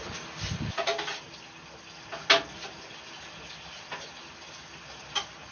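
Light clicks and knocks of plastic and copper tubing being handled and fitted, with a few in quick succession after about a second and one sharper click about two seconds in.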